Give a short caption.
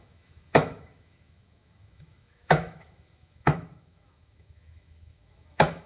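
A heavy cleaver chopping goose pieces on a thick round wooden chopping block.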